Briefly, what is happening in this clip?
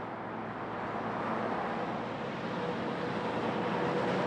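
Freeway traffic noise, with vehicles swelling and fading as they pass.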